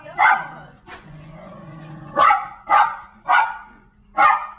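A dog barking excitedly at a clothes dryer. There is one bark, then a lull of about a second and a half, then five sharp barks in quick succession, roughly half a second to a second apart.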